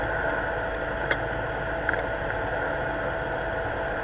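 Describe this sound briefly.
Beechcraft King Air's twin PT6A turboprop engines running at low power on the ground, heard inside the cockpit: a steady engine whine over a low rumble, with a few light clicks.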